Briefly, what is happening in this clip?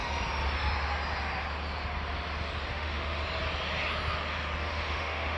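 Jet aircraft engines passing close by, their whine falling in pitch as the plane goes past.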